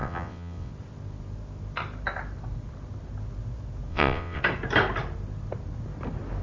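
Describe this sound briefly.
Scattered clinks and knocks of crockery, cutlery and cupboard doors being handled.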